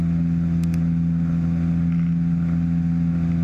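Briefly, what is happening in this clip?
Ultralight trike's engine and propeller running at steady cruise power in flight, a constant drone that holds one pitch throughout.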